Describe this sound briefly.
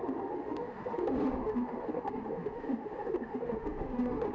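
Underwater pool sound picked up by a submerged camera: a loud, steady, muffled hum with bubbling and scattered clicks as swimmers stroke past the lens.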